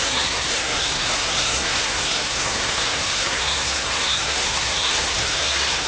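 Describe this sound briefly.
Steady, even hiss of outdoor ambience with faint short high chirps repeating in runs.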